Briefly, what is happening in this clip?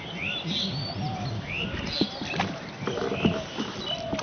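Birds chirping, many short quick calls overlapping, with a few light taps among them.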